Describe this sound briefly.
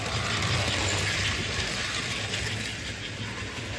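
American Flyer S-gauge toy trains running around their track.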